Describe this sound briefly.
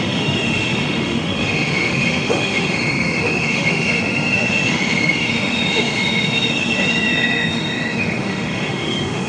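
A train rolling on the rails, a steady rumble of the wheels under a high-pitched wheel squeal that wavers between several tones.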